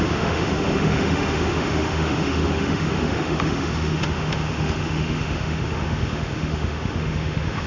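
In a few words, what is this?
engine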